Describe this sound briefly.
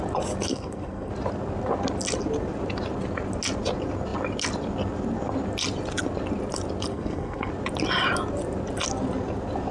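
Close-up eating sounds of instant noodles.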